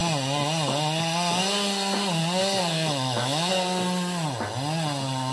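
Gas chainsaw running at high speed as it cuts wood, its pitch rising and falling repeatedly, with a couple of deeper dips where the engine speed sags.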